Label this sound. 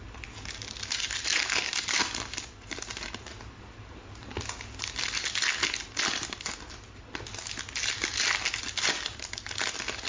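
foil wrapper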